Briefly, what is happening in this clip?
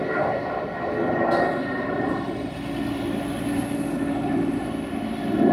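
Airbus A320-232 jet airliner climbing out just after takeoff, its twin IAE V2500 turbofans at climb power: a loud, continuous jet rumble that swells and fades unevenly.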